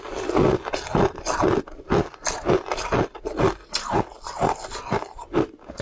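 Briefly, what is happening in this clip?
Mouth eating sounds.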